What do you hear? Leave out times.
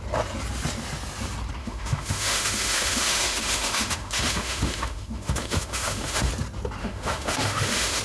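Cardboard shoebox being opened and white tissue paper rustling as a pair of slip-on sneakers is unwrapped and lifted out.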